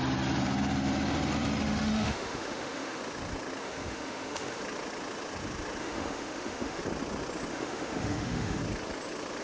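Road vehicles passing close by with a loud, low heavy-engine note, from the lorry carrying a steel boat hull, for about two seconds. Then an abrupt change to the steadier, quieter road and engine noise of a car driving along behind it.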